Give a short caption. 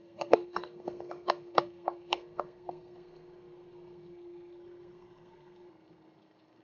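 A car tyre rolling over a wooden board of about a hundred upright nails.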